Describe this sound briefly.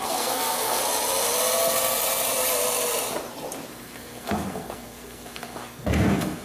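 Small electric gear motors of a student-built robot vehicle whining as it drives and turns.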